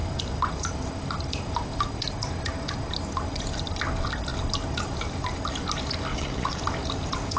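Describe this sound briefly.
Water trickling and dripping: a steady run of many small, irregular plinks and drips over a low, steady rumble.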